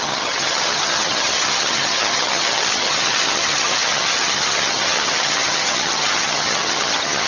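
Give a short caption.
A long string of firecrackers (a kolonija) going off.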